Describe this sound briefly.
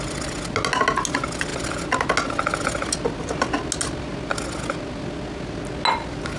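Wire whisk beating gram-flour batter in a bowl: faint, scattered clicks and taps of the wires against the bowl.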